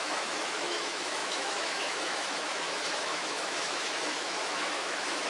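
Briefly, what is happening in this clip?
Steady rain falling: an even hiss with faint scattered drop ticks.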